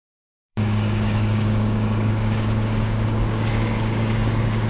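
Mitsubishi Lancer Evolution VIII's turbocharged 2.0-litre four-cylinder engine, its JDL O2 dump tube open, running at a steady low rpm and heard from inside the cabin. The sound starts abruptly under a second in and holds an even, unchanging drone with no rev build.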